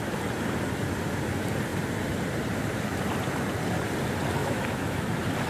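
Steady rushing of shallow stream water close to the microphone.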